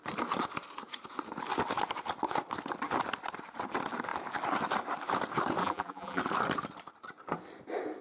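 Clear plastic blister packaging being crinkled and pried open by hand: a dense run of crackles and snaps that thins out after about seven seconds.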